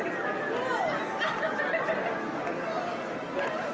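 Background chatter of several people talking at once.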